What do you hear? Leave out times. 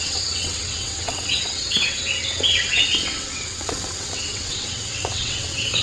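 A steady high-pitched insect drone with many quick bird chirps coming in clusters, over a low steady hum.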